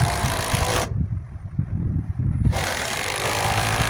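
Cordless impact driver running in two bursts of about two seconds each, driving fasteners into a wooden beam. The first burst stops about a second in; the second starts about a second and a half later. A low rumble continues underneath.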